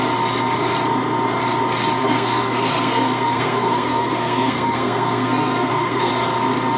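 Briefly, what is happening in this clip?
Sandpaper rubbing against a rosewood prayer-bead imam spinning on a small wood lathe, the scratchy friction coming and going as the pressure changes, over the steady hum of the lathe's motor.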